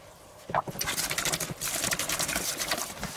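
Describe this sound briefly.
Wire whisk stirring a thick mashed potato-and-cauliflower mixture in a stainless steel bowl, with irregular clicks and taps of the whisk against the bowl.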